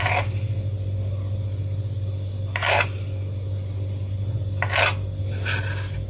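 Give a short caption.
Knife slicing through a banana onto a plastic cutting board.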